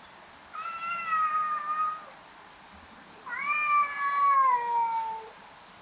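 An orange-and-white cat meowing twice at another cat in long, drawn-out calls, the second louder and falling in pitch as it ends.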